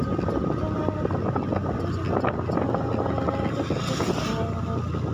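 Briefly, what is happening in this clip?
A moving vehicle's engine drones steadily along with road noise, and wind buffets the microphone.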